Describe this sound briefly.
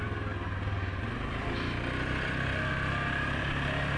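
Suzuki King Quad 750 ATV's single-cylinder engine running steadily as it is ridden along a dirt trail.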